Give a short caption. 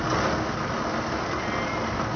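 Heavy thunderstorm downpour: a dense, steady rush of pouring rain and wind.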